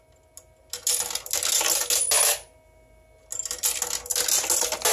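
Two tokens dropped one after the other into a pay phone's coin slot, each clattering and rattling down through the coin acceptor for about a second and a half, the second about a second after the first ends.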